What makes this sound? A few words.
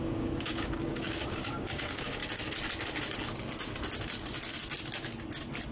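paper packet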